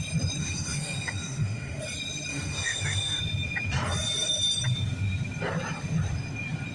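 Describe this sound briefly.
Freight cars rolling past: a steady low rumble of wheels on rail, with high-pitched wheel squeal holding on several steady tones and a few sharp clicks of wheels over rail joints.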